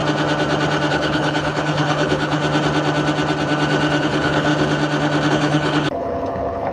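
Metal lathe running, its chuck spinning as it turns a steel chain sprocket: a steady machine whir with a fast, even flutter. Near the end it drops to a quieter, lower running sound.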